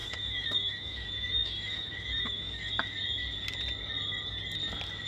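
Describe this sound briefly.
Steady, high-pitched chorus of crickets calling at night, with a few faint clicks and taps of a serving spoon against a plate.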